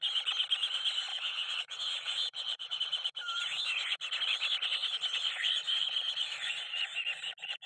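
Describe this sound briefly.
Kingfisher nestlings begging together: a loud, continuous rasping buzz from several chicks at once, with a few short squeaks on top.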